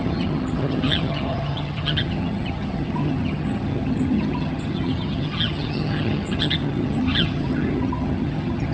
Freixo de Espada À Cinta, Portugal
Freixo de Espada À Cinta, Praia Fluvial, Portugal Mapa Sonoro do Rio Douro Douro River Sound Map
20 February 2014